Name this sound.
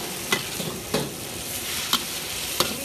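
wok stir-frying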